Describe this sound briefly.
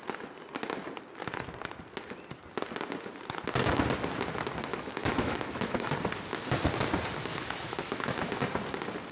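Professional aerial fireworks display.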